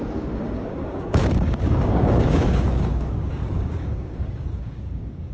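Blast wave of a huge ammonium nitrate explosion reaching the phone: a sudden heavy bang about a second in, then a deep rumble with several sharp cracks and rattles that slowly fades over the following seconds.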